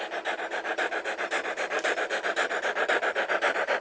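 G-scale model steam locomotive chuffing in a rapid, even rhythm as it approaches, getting steadily louder.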